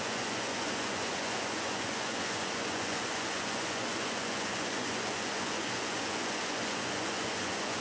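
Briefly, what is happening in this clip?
Waterfall, a steady unbroken rush of falling water with no pauses or changes.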